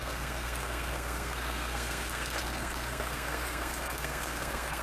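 Diced onion, minced garlic and ground beef sizzling in olive oil in a nonstick frying pan: a faint, steady crackle as the onions sauté toward translucent.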